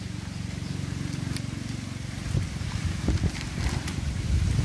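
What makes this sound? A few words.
wind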